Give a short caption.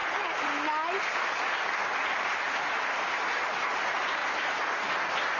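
Studio audience applauding steadily and at length.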